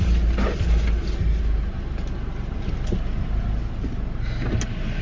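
Car idling, heard from inside the cabin as a steady low hum, with a few light knocks and a short falling squeal near the end.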